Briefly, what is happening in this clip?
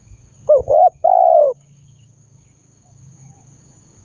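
Spotted dove cooing.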